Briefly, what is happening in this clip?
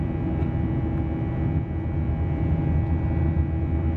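Steady cabin noise inside a Boeing 737-700 climbing out after takeoff: its CFM56-7B turbofans and the rush of air over the fuselage, with a few constant engine tones running through the hum.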